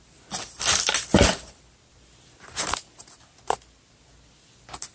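Tissue paper and a cardboard shoebox rustling and crinkling as the shoes are handled and shifted in the box. It comes in a few short bursts, the loudest about a second in.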